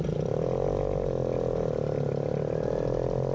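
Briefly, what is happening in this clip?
Vespa scooter engine running under way.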